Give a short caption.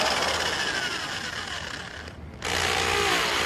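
Electric hand drill fitted with a cage paddle mixing rod, its motor whining as it spins and stirs thick white waterproofing coating in a plastic bucket. The pitch rises and falls with the trigger speed, in several runs broken by sudden cuts.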